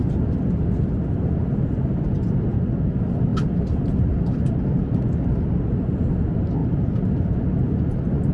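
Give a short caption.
Steady jet airliner cabin noise in flight: a constant low rush of engine and airflow, with a few faint clicks.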